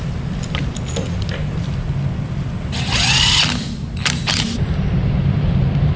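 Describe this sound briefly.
Motorcycle handlebar controls being assembled.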